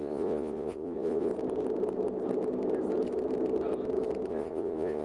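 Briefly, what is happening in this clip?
Steady cabin drone of a Bombardier Dash 8-Q400's turboprop engines and propellers as the airliner taxis, heard from a window seat beside the propeller.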